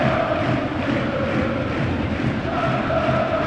Bayer04 Leverkusen gegen Werder Bremen (1:0), Supporters, Fußballspiel, Fans singen
Leverkusen, Deutschland, 18 August 2011